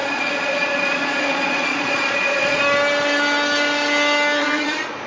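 Deutsche Bahn ICE electric high-speed train moving along the platform, its traction drive whining in several steady tones that begin rising in pitch about halfway through as the train picks up speed. The sound cuts off suddenly near the end.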